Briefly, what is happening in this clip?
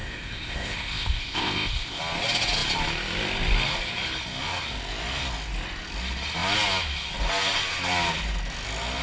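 Honda CRF250 dirt bike's single-cylinder four-stroke engine through an HGS aftermarket exhaust, revving up and falling back again and again at low speed.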